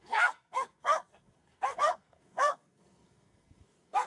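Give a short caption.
Corgis barking: about a dozen short, high-pitched barks in an uneven rhythm.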